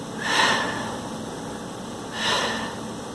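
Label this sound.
breathing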